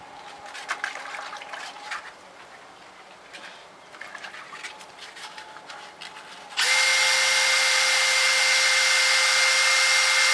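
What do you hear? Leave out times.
Makita cordless drill running at a steady speed while a scooter clutch bell is sanded to take out its score lines: a steady whine over a hiss of abrasion.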